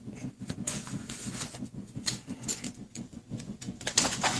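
Light clicks and rustling of a plastic model-truck bumper, with its light wiring, being handled and laid down on a cutting mat. A brief louder rustle comes near the end.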